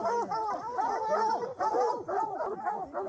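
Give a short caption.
A pack of bear hounds barking treed at the foot of a tree: several dogs' rapid, overlapping barks with no break, the sound that tells the hunters a bear is treed.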